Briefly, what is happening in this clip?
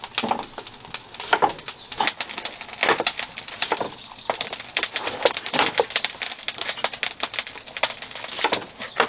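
Cleavers cutting onions and bell peppers on chopping boards.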